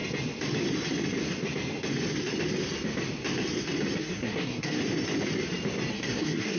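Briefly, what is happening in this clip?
Freight train's container flatcars rolling past at speed: a steady rumble of steel wheels on rail with a repeating clickety-clack of wheelsets over the rail joints.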